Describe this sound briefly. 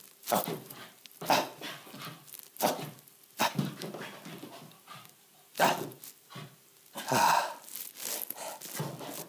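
Shiba Inu puppy barking in play.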